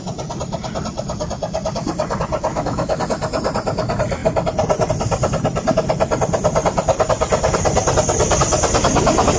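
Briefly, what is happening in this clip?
Romney, Hythe & Dymchurch Railway's No. 1 Green Goddess, a 15-inch gauge 4-6-2 steam locomotive, approaching and passing close by with a rhythmic working beat.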